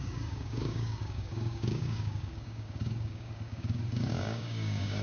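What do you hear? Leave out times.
Yamaha YBR 125's single-cylinder four-stroke engine breathing through a Tiger TRI-700 stainless aftermarket exhaust, idling and free-revved over and over.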